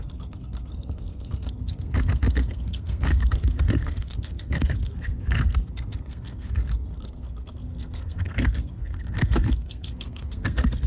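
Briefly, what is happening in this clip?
A pet dumbo rat gnawing and chewing a whole sweet red pepper: a long, irregular run of small crisp clicks and crunches as its teeth bite into the pepper's skin and flesh.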